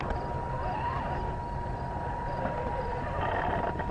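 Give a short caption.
Radio-controlled rock crawler working its way up wooden steps: a faint steady electric whine from its motor and controller.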